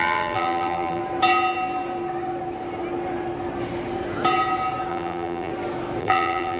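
Hanging brass temple bells being struck, about five irregularly spaced clangs. Each one rings on with a long, steady hum that overlaps the next.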